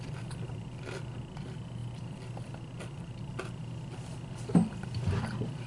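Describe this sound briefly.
Someone chewing a bite of breaded fried chicken finger, with a few soft crunches and mouth clicks now and then.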